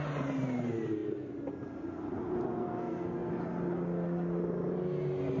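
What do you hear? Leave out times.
Ferrari 250 GT SWB 'Breadvan' V12 racing engine at full throttle on track.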